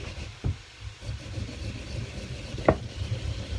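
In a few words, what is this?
frying pan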